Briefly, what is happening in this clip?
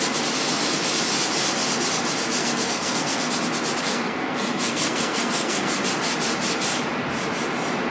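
A small knife scraping the surface of a dry clay mug in rapid, rhythmic strokes. This is trimming the unfired clay before it is sanded.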